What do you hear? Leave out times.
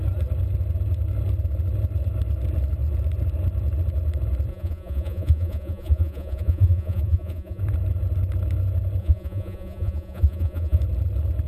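Wind buffeting the microphone of a handlebar-mounted GoPro on a bicycle riding at speed: a steady low rumble.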